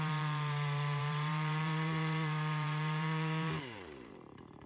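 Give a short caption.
Ported two-stroke Neotec NH843 chainsaw, a Husqvarna 543XP clone with its base gasket deleted, idling.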